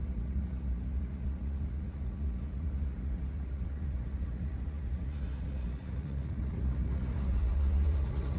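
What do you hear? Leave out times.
A truck's engine running, a steady low drone.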